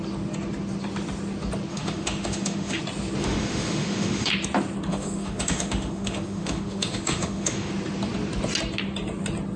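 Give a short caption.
A scattered, irregular series of light sharp clicks over a faint steady hum.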